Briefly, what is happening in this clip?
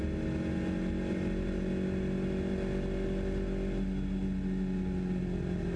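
Honda Civic's 1.8-litre R18 four-cylinder engine under hard acceleration on track, its pitch climbing through the gears.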